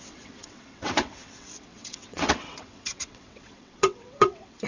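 Steel parts knocking and scraping as a tapered roller bearing cone is fitted onto a steel spindle and a steel tube is set over it, ending in two sharp, ringing metallic taps about half a second apart.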